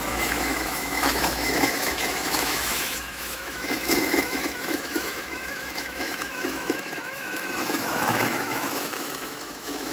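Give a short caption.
Landxcape LX790 robotic lawn mower running, its electric motors giving a steady whine that wavers slightly in pitch, with crackling and rustling as it cuts through tall grass and weeds.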